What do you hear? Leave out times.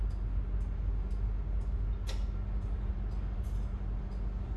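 Steady low hum of a cargo ship's machinery heard on the navigation bridge.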